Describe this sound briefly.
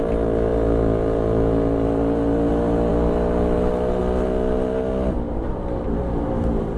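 Yamaha RXZ's single-cylinder two-stroke engine under way, its pitch climbing through the gears and dropping suddenly at each upshift.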